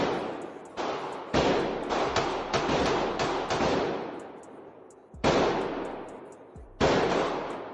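Drum-fed Glock pistol fired at an indoor range: about a dozen sharp shots, a quick string at first, then slowing to single shots about a second and a half apart. Each shot leaves a long echoing tail.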